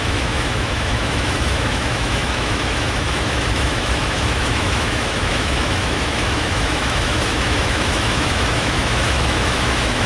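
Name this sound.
rain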